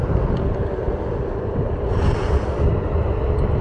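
Wind buffeting the microphone while riding an electric Onewheel GT: a steady low rumble with a faint steady hum, and a brief hiss about halfway through.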